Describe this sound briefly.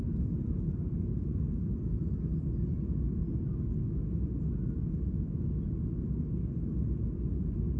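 Boeing 737 MAX 8's CFM LEAP-1B engines at takeoff power, heard inside the cabin over the wing: a loud, steady, deep rumble mixed with runway noise as the jet accelerates on its takeoff roll.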